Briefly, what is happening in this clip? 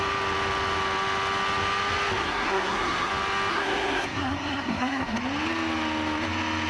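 Onboard sound of a Shortcar racing car's high-revving engine at speed, holding high revs and stepping up through the gears.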